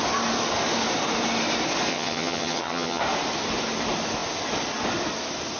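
Tobu Railway electric train pulling out of the station, its running noise slowly fading as it draws away. A few sharp clacks come about two and a half seconds in and again near the end.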